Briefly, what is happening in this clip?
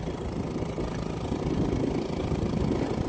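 Small boat's motor running steadily at idle.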